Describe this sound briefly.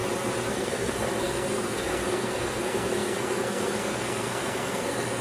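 Steady hum of a Haas Mini Mill CNC milling machine running idle, an even drone with no distinct events.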